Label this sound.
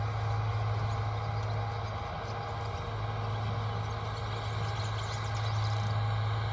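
tractor engine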